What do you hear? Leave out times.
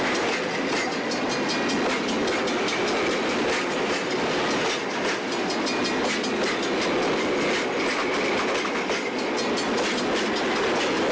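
A freight train's wagons rolling past close by and loud, the wheels making a steady run of clicks over the rail joints.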